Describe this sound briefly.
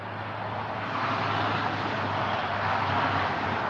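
A motor vehicle passing by.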